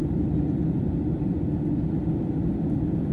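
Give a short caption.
Steady, deep drone inside an airliner's cabin in flight: engine and airflow noise, unchanging throughout.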